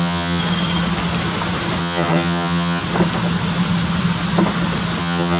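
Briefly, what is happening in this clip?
Steady rain: an even hiss with scattered drops ticking.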